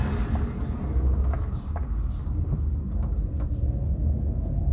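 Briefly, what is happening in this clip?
Road noise heard inside a moving car's cabin: a steady low rumble from the tyres and engine, with scattered knocks and rattles as the car drives over a rough, broken road surface.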